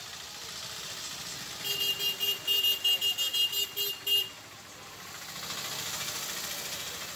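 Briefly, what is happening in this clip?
Busy street traffic noise with a vehicle horn.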